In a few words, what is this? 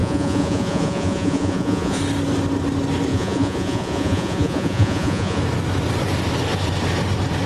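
freight train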